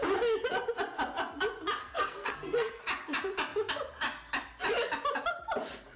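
Two women laughing together in quick, breathy bursts of giggles, easing off near the end.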